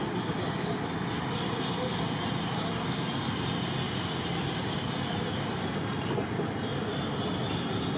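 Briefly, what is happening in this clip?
Steady outdoor background noise, a constant even hiss.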